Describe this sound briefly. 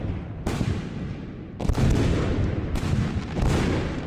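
Aerial ball shells of a large fireworks display going off in quick succession.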